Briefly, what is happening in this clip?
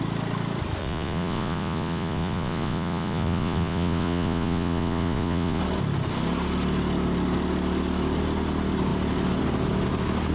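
A Bajaj motorcycle's single-cylinder engine runs at low speed as the bike rides through floodwater, over a steady rush of water and wind.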